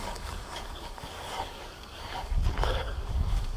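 Footsteps crunching on gravel and dry fallen leaves, with a low rumble on the microphone of a handheld action camera in the second half.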